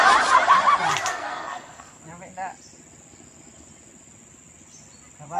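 Leaves and branches of a tangerine tree rustling as a child pulls at them to pick fruit, fading out within about two seconds. A steady high insect chirring runs underneath.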